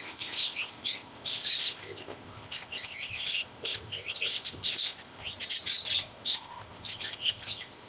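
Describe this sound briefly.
Pet budgerigars chirping and chattering in a cage.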